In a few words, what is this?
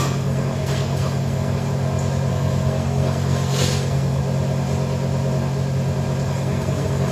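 water tap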